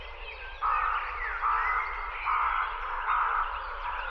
I made a similar recording in the same spot a year ago and wanted to compare the two bearing in mind the C19 lockdown. There are hardly any planes and the roads are a lot quieter. Sony M10
South East, England, United Kingdom, 25 April 2020, ~05:00